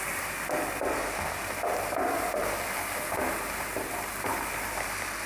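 Chicken, bell peppers and onions sizzling in a frying pan with a steady hiss while a wooden spatula stirs them, scraping and knocking against the pan at irregular intervals.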